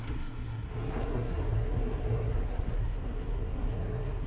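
John Deere tractor engine running steadily under load while pulling a peanut combine, heard from inside the cab as a low, even hum. About half a second in, the sound changes as the combine is working in the field, and a steady whine joins the hum.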